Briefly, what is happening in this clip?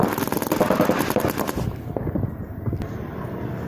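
Paintball markers firing in rapid runs of shots.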